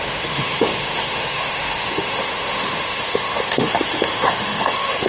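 Steady faint hiss with a few short clicks and knocks: one about half a second in, then a quick cluster in the second half, the loudest about four and a half seconds in.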